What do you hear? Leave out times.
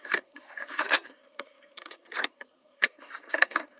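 Irregular sharp clicks and knocks of wood on wood: painted wooden battens being handled, slotted into a notched joint and set down on a wooden desktop.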